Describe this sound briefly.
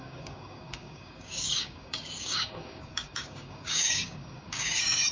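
Knife blade being sharpened freehand with a handheld sharpening bar.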